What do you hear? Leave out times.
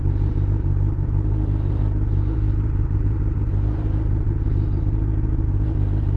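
Suzuki GSX-R 750's inline-four engine idling steadily just after starting, purring with a low, even rumble.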